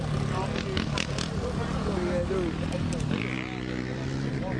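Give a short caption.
Voices talking in the background over a steady, low engine hum.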